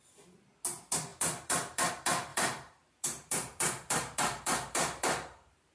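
Hammer striking in two quick runs of blows, about three or four a second, with a short pause between, tapping cable staples into a wooden wall stud to hold the electrical cable.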